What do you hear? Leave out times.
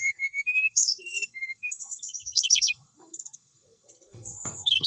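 Brown-chested jungle flycatcher singing.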